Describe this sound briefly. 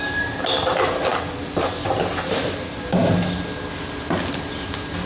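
Scattered light knocks and clicks of kitchen items being handled on a countertop, as a plastic sugar container is picked up.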